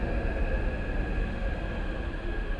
Guting Station, Taipei - On the platform
in the Station, On the platform, Binaural recordings, Zoom H4n+ Soundman OKM II
Daan District, Taipei City, Taiwan, 6 February 2014